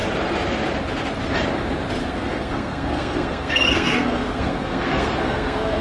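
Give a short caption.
Freight wagons rolling slowly past, wheels clicking over rail joints.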